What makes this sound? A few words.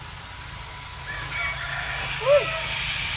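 animal call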